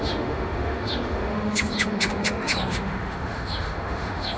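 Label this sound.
car door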